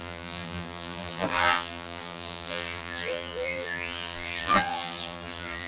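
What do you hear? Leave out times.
Small birds chirping and singing throughout, with scattered sharp taps and clicks of a knife on a wooden cutting board as tomatoes are sliced.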